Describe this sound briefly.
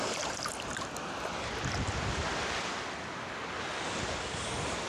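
Atlantic Ocean water lapping and sloshing close to a phone held at the surface by a swimmer, with some wind noise.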